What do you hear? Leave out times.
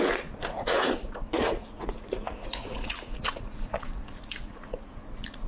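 Close-miked biting and chewing of braised pig's trotters: irregular wet mouth sounds.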